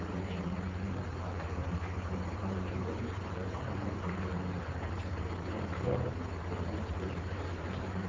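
A steady low hum over constant background hiss, unchanging throughout.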